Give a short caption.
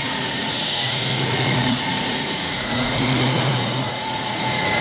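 Miele Duoflex HX1 cordless stick vacuum switched on, its motor whine rising to speed.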